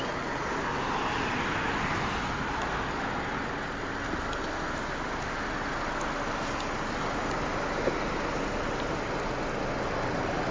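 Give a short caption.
Mercedes-Benz SLK convertible driving slowly up a paved driveway and pulling up, its engine running steadily at low speed.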